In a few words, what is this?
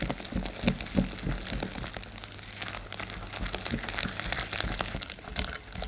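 whisk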